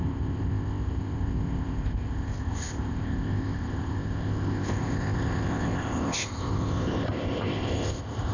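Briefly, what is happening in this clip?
Class 185 diesel multiple unit approaching and passing close by, its underfloor diesel engine giving a steady low hum that grows a little louder as it draws near.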